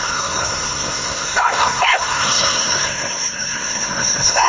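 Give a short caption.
Boston Terriers giving short, high barks in little bursts.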